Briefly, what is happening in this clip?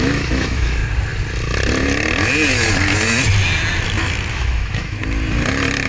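Motocross bike engine under race throttle, the pitch sweeping up and falling back again and again as it revs through the gears and eases off for turns.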